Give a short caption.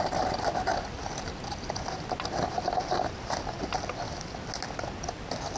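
A hand-held stone scraping, cutting and knocking against a cane stick: runs of quick ticks.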